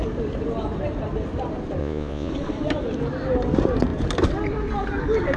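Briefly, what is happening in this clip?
Murmur of other people's conversation in the background.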